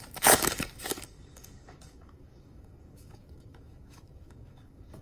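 Foil trading-card pack wrapper crinkling as it is torn open, dying away after about a second. Then come faint taps and slides of the freshly pulled cards being handled.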